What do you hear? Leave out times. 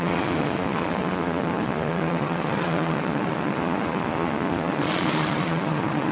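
SEPTA Broad Street Line subway train at a station platform.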